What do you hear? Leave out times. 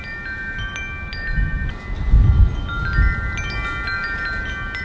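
Wind chimes ringing irregularly, many overlapping metallic tones that fade slowly.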